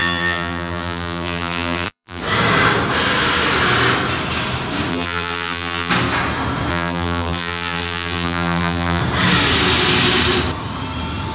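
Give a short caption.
Woodworking three-row boring machine running.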